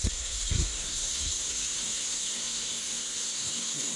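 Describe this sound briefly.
Dove and thrush breast meat sizzling steadily on a hot griddle over a portable butane stove.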